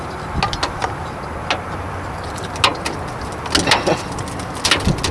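Irregular sharp clicks and knocks from pliers working a large hook out of a small catfish's mouth, over a steady low background noise.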